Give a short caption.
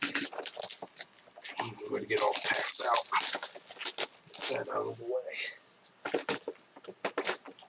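Trading-card boxes being unwrapped and opened by hand: wrapping torn off with crackling and crinkling, among irregular knocks of cardboard boxes and lids being handled.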